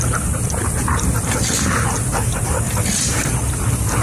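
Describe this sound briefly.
Golden retriever panting in a handful of short, breathy bursts.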